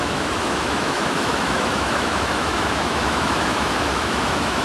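Steady rush of a river flowing over a stony bed.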